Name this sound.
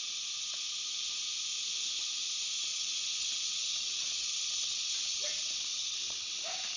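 ambient hiss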